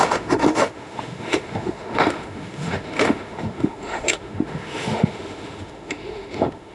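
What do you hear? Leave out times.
Brass Eurocone compression fitting and 16 mm multilayer pipe being pushed onto an underfloor heating manifold and the nut screwed up hand tight: irregular small clicks and crunchy handling noises.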